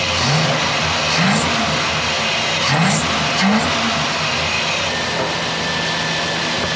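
Chevrolet V8 in an old Silverado pickup running steadily at idle, its lost spark cured by a replacement distributor.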